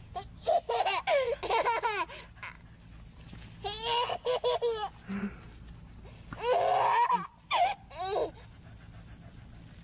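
A toddler laughing in three bouts of giggles, about half a second in, around four seconds in, and around six and a half seconds in.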